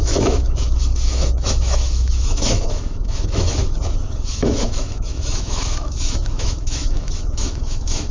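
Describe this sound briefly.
Cat litter being scraped and sifted while a litter box is cleaned: a run of short, irregular rasping scrapes.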